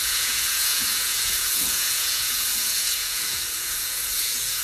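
Tomato masala with paneer cubes sizzling in a hot kadai as it is stirred: a steady frying hiss.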